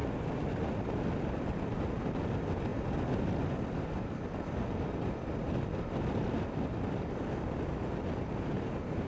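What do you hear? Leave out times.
Motorcycle riding at road speed: steady wind noise on the microphone over the running engine of a 1999 Honda Deauville NT650V, a V-twin.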